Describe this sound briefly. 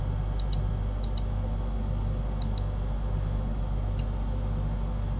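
Computer mouse clicking: about nine sharp clicks, several in quick pairs, over a steady low hum.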